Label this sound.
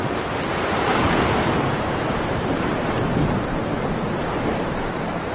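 waves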